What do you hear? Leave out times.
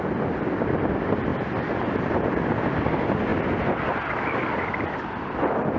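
Steady wind noise buffeting the microphone of a camera on a moving bicycle.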